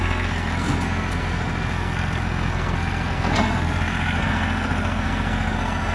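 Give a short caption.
Mahindra 1635 HST tractor's three-cylinder diesel engine running steadily while the backhoe is worked by its hydraulic levers.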